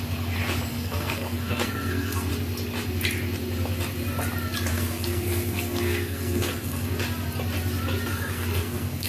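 Hands mixing rice and dal on a steel plate, with chewing: small clicks and squishes over a steady low hum. A few short high calls from an animal come through, each rising and falling.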